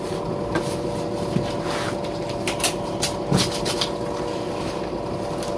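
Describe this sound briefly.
A steady background hum with a few constant pitched tones, with scattered light clicks and taps from a plastic speaker casing being handled.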